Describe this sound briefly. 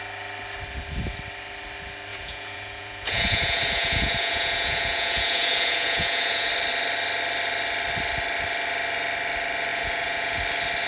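Pressure washer spraying snow foam through a foam lance: the pump motor's steady whine under the hiss of the spray.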